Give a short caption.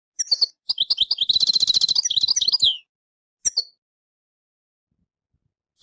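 European goldfinch singing: bursts of high twittering chirps.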